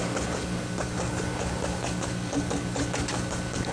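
Stiff paint brush tapping oil paint onto a canvas in quick, light, irregular taps, several a second, as small bushes are dabbed in.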